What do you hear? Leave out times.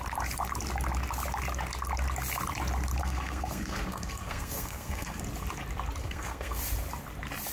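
Water trickling from a bamboo spout into a stone shrine water basin, falling onto floating flowers with a steady light splashing.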